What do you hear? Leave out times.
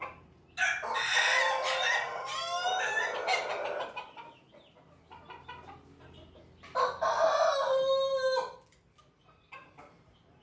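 Roosters of the pelung, ketawa and bangkok crossbred lines crowing.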